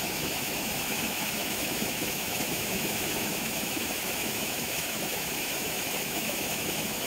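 Steady rush of fast-flowing, turbulent water in a canal.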